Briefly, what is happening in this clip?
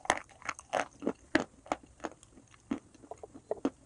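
Close-miked biting and chewing of hard white chalk chunks.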